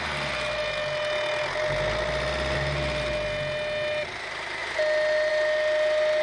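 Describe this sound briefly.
Turbocharged car engine running with the bonnet open, its speed rising and falling in two spells.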